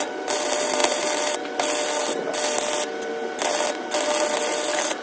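Abrasive rubbing strokes, about six in a row, each lasting under a second with short breaks between them, growing weaker near the end.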